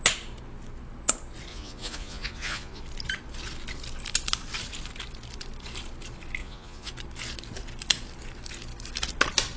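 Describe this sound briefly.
Clear slime packed with plastic beads being squeezed and pulled by hand, giving irregular crackles and sharp pops, with loose beads dropping into a stainless steel bowl.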